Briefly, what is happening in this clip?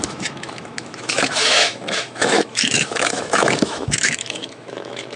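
A utility knife slicing through the packing tape and corrugated cardboard of a sealed shipping case.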